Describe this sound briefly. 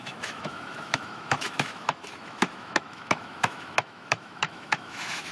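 Propane roofing torch heating torch-down roofing membrane, with many sharp, irregular crackles and pops over a low steady hiss.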